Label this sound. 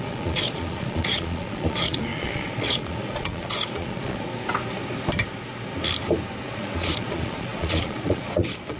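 ratchet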